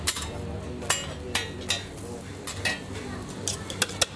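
Metal cooking utensils clinking and knocking against cookware in irregular strikes, some ringing briefly, over a steady low hum.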